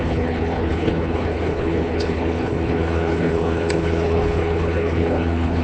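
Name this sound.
engine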